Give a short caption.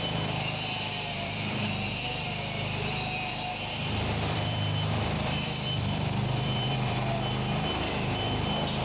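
Engine of an LP-gas-powered mold change cart running, its low hum swelling and easing as the cart drives and works its hydraulics, with a steady high whine over it.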